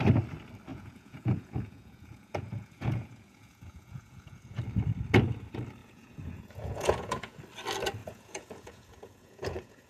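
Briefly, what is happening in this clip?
Wind buffeting the microphone in irregular gusts, with scattered knocks and rattles from stone-coated steel roof panels being handled and set in place.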